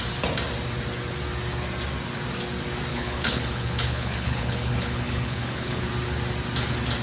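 Factory assembly conveyor running with a steady low hum as a board travels across a transfer section, with scattered light clicks and knocks from the conveyor; the hum grows a little louder about three and a half seconds in.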